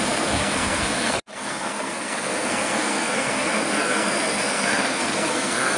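Steady rushing of flowing water. It cuts out abruptly for a split second about a second in, then carries on.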